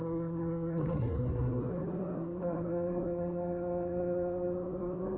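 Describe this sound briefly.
Race car engine heard from inside the cabin, pulling hard with its pitch climbing slowly and steadily.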